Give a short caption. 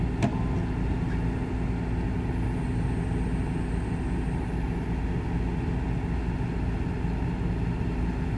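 Kobelco SK200 hydraulic excavator's diesel engine running steadily as it lifts a tandem roller on chains.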